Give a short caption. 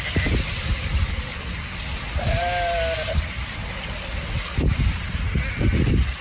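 Sheep bleating from a flock of ewes and lambs.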